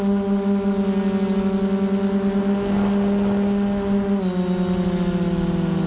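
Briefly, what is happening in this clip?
Camera drone's motors and propellers humming steadily, the pitch stepping and sliding as the throttle changes.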